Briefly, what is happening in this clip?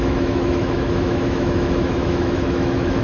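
Steady drone of ship's engine-room machinery: a constant hum with two low tones over an even rush of noise.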